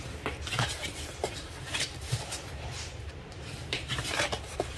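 Scored cardstock of a small paper box being folded and burnished along its score lines, heard as faint, scattered short scrapes and taps of paper and tool on the table.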